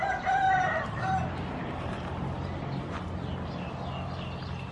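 A rooster crowing once, a call of about a second and a half, followed by a run of faint, short, high chirps.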